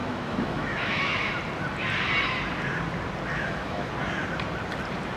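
A bird calls twice loudly and harshly, about a second apart, then gives a few fainter calls, over steady background noise.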